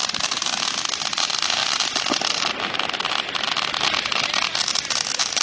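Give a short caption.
A ground fountain firework spraying sparks: a steady, dense hiss full of rapid crackling.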